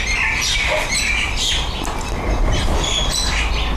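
Birds chirping faintly in the background, a scatter of short high chirps over a low room hum.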